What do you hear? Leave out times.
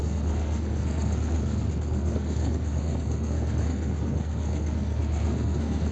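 Diesel locomotive under way, heard from its cab: a steady, heavy engine drone mixed with the rumble of wheels rolling on the rails.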